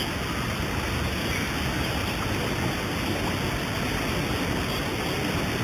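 Waterfall cascading down a rock face into a pool: a steady rush of falling water.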